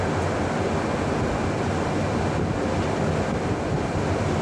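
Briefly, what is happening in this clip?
Amtrak Superliner bi-level passenger cars rolling past at close range: a steady, even noise of steel wheels running on the rails.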